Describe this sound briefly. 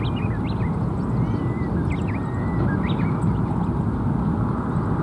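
Steady rushing of river water over shallow rapids, with a dozen or so short, high bird calls scattered through it.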